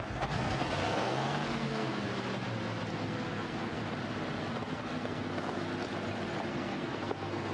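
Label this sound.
car engine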